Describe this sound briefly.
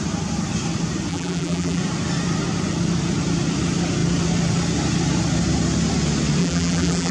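Steady rumble and hiss of a running engine.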